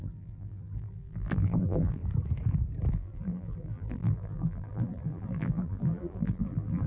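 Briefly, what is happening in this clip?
Muffled underwater sound picked up by a camera held below the surface while snorkelling: a dense low rumbling churn of moving water, broken by scattered clicks and knocks.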